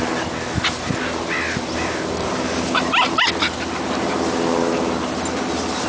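A dog giving three quick, high-pitched yips in a burst about three seconds in, over a faint steady low hum.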